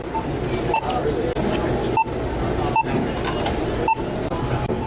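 Self-checkout barcode scanner beeping as items are scanned: four short beeps about a second apart.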